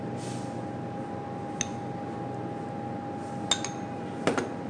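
A metal spoon clinking against a small ceramic ramekin while butter cubes are scooped out: a few light clinks, one about two seconds in and a quick pair and another single one near the end. A steady hum runs underneath.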